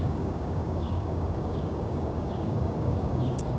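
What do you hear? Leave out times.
Camera being handled against fabric: faint rustling.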